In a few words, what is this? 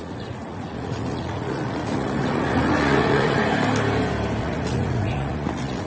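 car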